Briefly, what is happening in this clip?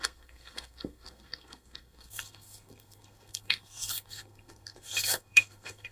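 Eating at the table: wooden spoons and chopsticks clicking and scraping against ceramic rice bowls, with chewing between the clicks. A few clinks stand out.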